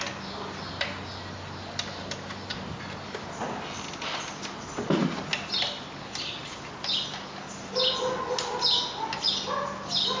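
A bird chirping in short repeated calls, under two a second, from about halfway on. Under it are a few sharp metallic clicks and one knock about five seconds in, from hand tools as a throttle body is bolted back onto the engine's intake manifold.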